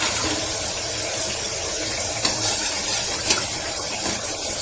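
Chandrakala pastries deep-frying in oil on a low flame: a soft, steady sizzle, with a few light clicks of a slotted spoon against the kadai.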